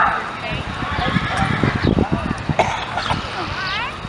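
Hoofbeats of a horse walking on the dirt of an arena, with people talking in the background.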